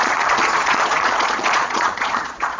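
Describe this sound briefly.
Audience applauding.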